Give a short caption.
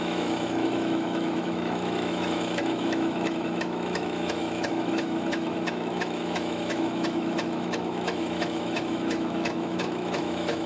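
Metal lathe turning a large block of wood, its tool bit cutting the spinning wood: a rapid, regular ticking as the bit strikes the out-of-round wood on each revolution, over the steady hum of the lathe's motor.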